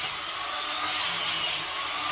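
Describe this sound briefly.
Electric angle grinder with a sanding disc grinding down kemuning wood, a continuous abrasive hiss.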